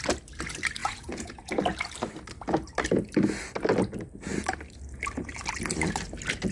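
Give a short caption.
A poodle pawing in a shallow plastic paddling pool, digging at the stones on its bottom: water splashing and sloshing in an irregular run of splashes.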